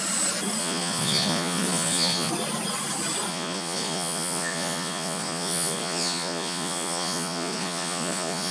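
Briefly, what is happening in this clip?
Outdoor garden ambience: many brief, high chirps of small birds scattered throughout, over a steady thin high whine and a low steady hum.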